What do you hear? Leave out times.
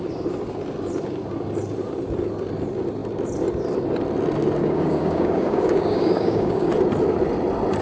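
5-inch gauge railbus running on the track, its motor rising steadily in pitch as it gathers speed.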